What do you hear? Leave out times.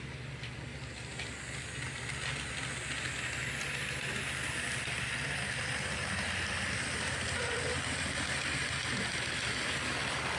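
Model train with an autorack car rolling along plastic sectional track, growing steadily louder as it approaches, with a hiss and many quick light clicks of the wheels over the rail joints.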